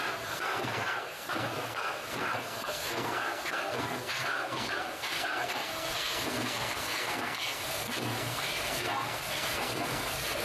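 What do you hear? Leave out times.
SY class 2-8-2 steam locomotive labouring on a grade with a heavy loaded coal train: a fast run of exhaust chuffs over hissing steam, the sound of a locomotive struggling for grip with its driving wheels slipping.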